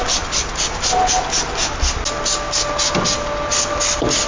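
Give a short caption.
Small hand trigger spray bottle squirting warm water onto thick freezer frost.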